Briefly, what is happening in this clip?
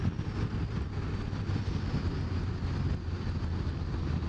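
Motorcycle engine running steadily at cruising speed, mixed with rushing wind and road noise.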